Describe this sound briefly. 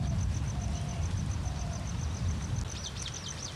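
An insect trills steadily, a high, rapidly pulsing note, over a low rumble of wind on the microphone.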